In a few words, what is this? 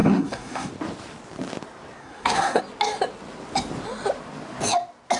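retching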